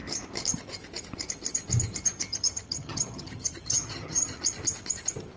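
A steel scriber scraping and picking in the seal grooves of a brake caliper bore: a quick irregular run of small, sharp scratches and ticks that dies down near the end, with one soft bump about two seconds in. It is dried brake-fluid residue being cleaned out of the grooves before new seals go in.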